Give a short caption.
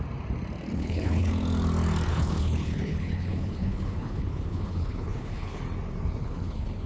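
Road traffic on a street.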